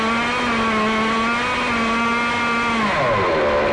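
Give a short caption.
K&B .91 two-stroke glow engine driving a Byrojet ducted fan, running at high speed with a high-pitched engine whine.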